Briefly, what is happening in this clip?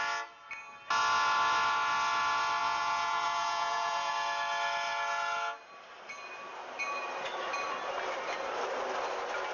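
Diesel locomotive air horn sounding four blasts, each a chord of several notes.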